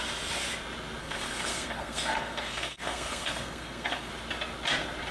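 A spatula stirring and scraping a thick mixture of heavy cream and milk powder in a nonstick pan as it cooks down toward a soft dough (khoya). There is a faint steady hiss of cooking under irregular scraping strokes, the sharpest one near the end.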